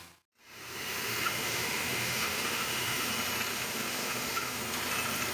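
Electric food processor motor running steadily as it chops boiled soybeans, starting about a second in after a brief silent gap.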